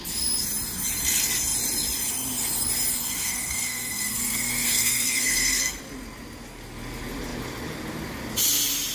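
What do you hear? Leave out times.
Train wheels squealing on the rails.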